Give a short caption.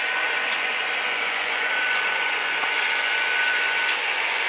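HO-scale model trains running.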